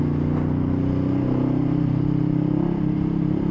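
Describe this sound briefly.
Honda Rebel 500's 471 cc parallel-twin engine running through a custom full-system exhaust while riding, its pitch rising and dropping in steps several times as the revs change.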